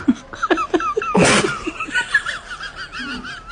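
A person laughing while cats play-fight, with two loud breathy bursts of laughter, one just after the start and one under one and a half seconds in, and a wavering, giggling voice between them.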